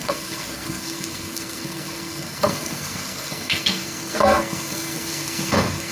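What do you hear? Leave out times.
Plastic spoon stirring and tossing vegetable pulao in a pan on a low flame.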